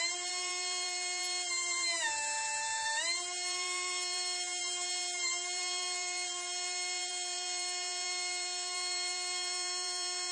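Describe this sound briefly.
Pencil grinder with a small stone running at high speed while grinding a lathe chuck jaw, a steady high whine.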